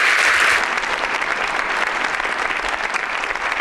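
Audience applauding, the clapping dying away and cutting off abruptly under a second in, then near silence.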